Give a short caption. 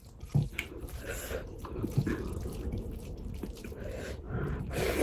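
Close-miked mukbang eating sounds: chewing with wet mouth clicks and lip smacks as rice and pork are eaten by hand, with a few longer wet, noisy stretches.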